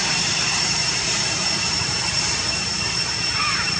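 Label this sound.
engine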